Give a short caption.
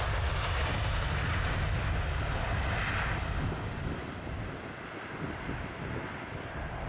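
Airbus A330-900neo's twin Rolls-Royce Trent 7000 turbofans at takeoff thrust during the takeoff roll and lift-off.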